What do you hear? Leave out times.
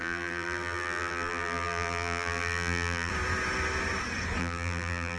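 Yamaha Blaster 200's single-cylinder two-stroke engine accelerating hard.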